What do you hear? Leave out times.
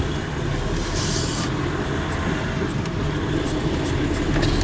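Car engine and road noise heard from inside the cabin while driving at low speed: a steady low hum, with a few brief knocks.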